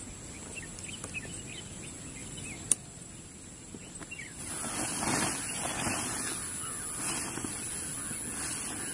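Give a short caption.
Open-air ambience of birds calling here and there, with a few sharp clicks from tent poles being handled and fitted.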